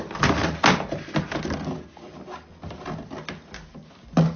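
Handling noise from a cardboard box of old computer peripherals: a cable dragged out over plastic keyboards, with irregular knocks, clatter and rustling, and one heavier thunk about four seconds in.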